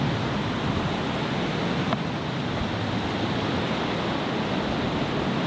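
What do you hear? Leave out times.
Heavy storm surf breaking on a rocky shore in strong wind: a dense, steady rush of water and wind.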